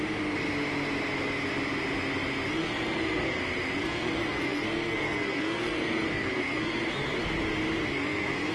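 Syma X5HC quadcopter's small brushed motors and propellers whining loudly as it flies, heard through its own onboard camera. There is a steady high tone, and under it a lower whine that keeps wavering up and down in pitch as the motors speed up and slow down.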